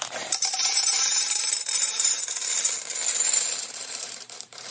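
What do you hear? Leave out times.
Plastic candy bags crinkling as they are torn and pulled open, and small hard candies pouring and rattling into glass jars, in a run of separate bursts.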